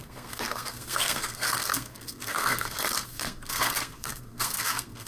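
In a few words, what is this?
card pack wrapper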